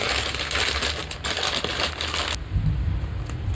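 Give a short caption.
Newspaper crinkling and crumpling and masking tape tearing as a shoe is wrapped and masked off.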